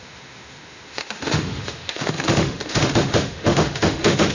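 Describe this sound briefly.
A rapid barrage of fireworks shells firing, heard close up at the firing line.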